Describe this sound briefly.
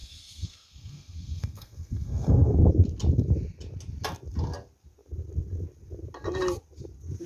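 Petrol poured from a plastic canister into a generator's fuel tank, glugging in uneven bursts, with clicks and knocks from handling the canister.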